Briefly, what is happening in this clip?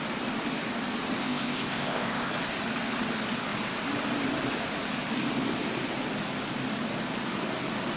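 A steady, even hiss with no distinct clicks, beats or tones.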